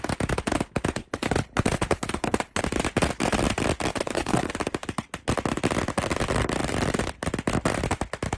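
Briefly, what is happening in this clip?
A long string of Black Cat color salute firecrackers going off in a rapid, continuous run of very loud bangs.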